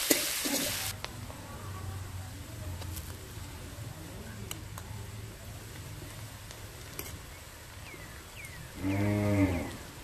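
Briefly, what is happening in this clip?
Chopped onions frying in hot oil in a steel wok.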